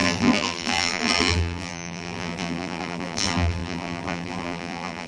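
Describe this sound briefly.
Light clicks and clatter of kitchen tongs against foil paper plates.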